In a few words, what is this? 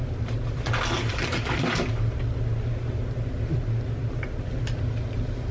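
object handling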